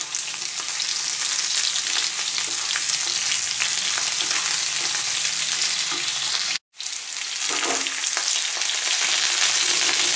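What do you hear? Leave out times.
Vegetables sizzling and spitting in hot oil in a wok, stirred with a wooden spatula that scrapes now and then.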